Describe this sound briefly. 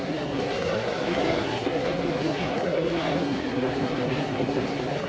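Tracked skid steer's diesel engine running at a steady speed as it pushes a road-grader attachment, with dirt, rocks and brush scraping and crackling against the blade throughout.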